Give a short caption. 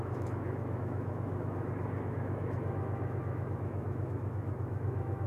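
Diesel freight locomotive engines running, a deep, steady hum.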